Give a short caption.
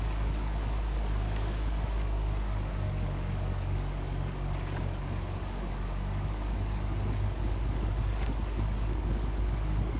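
A motorboat's outboard engine running steadily at low speed, a constant low hum, with the rush of water and wind.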